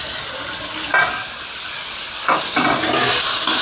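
Chopped vegetables being stirred into frying masala in a stainless steel kadai: a metal spoon scrapes and clinks against the pan several times, louder near the end, over a soft steady sizzle.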